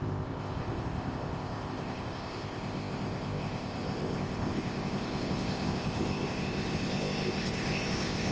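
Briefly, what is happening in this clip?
Class 56 diesel-electric locomotive working under power as it approaches and passes.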